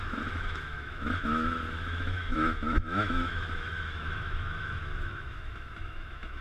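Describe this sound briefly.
KTM 125 SX's single-cylinder two-stroke engine revving up and dropping off over and over as the bike is ridden hard through gears, heard from a helmet camera. A few sharp knocks from the bike over rough ground come through along the way.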